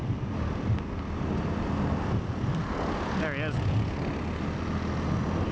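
Suzuki DR200's single-cylinder engine running steadily at cruising speed, with wind rushing over the helmet-mounted microphone.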